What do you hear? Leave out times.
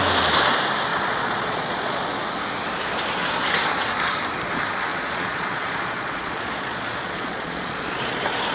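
Steady rush of water and wet tyres as cars drive through floodwater covering the road.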